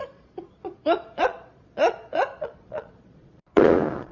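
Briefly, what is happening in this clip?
A person laughing in short, high-pitched bursts, about a dozen giggles falling in pitch.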